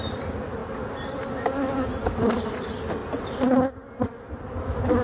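Honeybees buzzing steadily around an open honey super, with a few sharp wooden knocks and clicks from a metal hive tool prying at the frames, the loudest between three and a half and four and a half seconds in.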